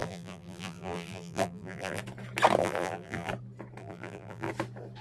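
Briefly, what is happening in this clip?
Cardboard shipping box being torn open by hand.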